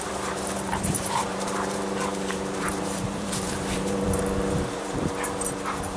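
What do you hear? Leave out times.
Two dogs play-wrestling on grass: panting, with scuffling and quick clicks from their movement.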